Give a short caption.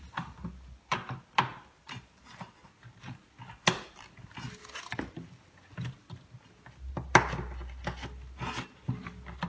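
Hands working a rubber washing-machine door seal onto the rim of the tub: irregular rubbing of rubber on the plastic tub and steel drum, with scattered sharp clicks, and a low rumble at times as the drum and tub are pressed and jostled.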